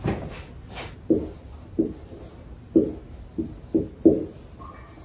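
Marker pen writing on a whiteboard: a string of faint, short strokes.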